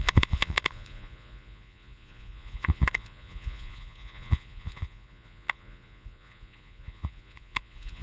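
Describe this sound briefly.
Santa Cruz Nomad mk2 full-suspension mountain bike clattering down a rough dirt and rock trail. Frequent irregular sharp knocks and rattles from the bike over bumps, over a steady rush of wind and tyre noise.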